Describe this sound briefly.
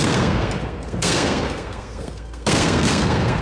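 Rifles firing blank rounds in a battle reenactment, shot after shot at irregular intervals, each with a long echoing tail.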